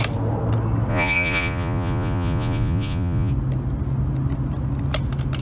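A steel chainsaw combination wrench set down on asphalt: one bright metallic clink that rings briefly about a second in, followed by a few small clicks near the end.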